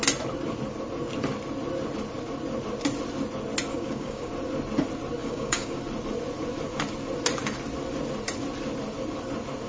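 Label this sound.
ladle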